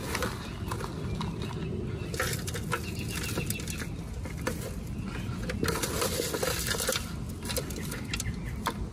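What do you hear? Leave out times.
Hands stirring and scooping a gritty potting mix of compost and small stones in a plastic pot: a steady rustling and scraping with many small clicks.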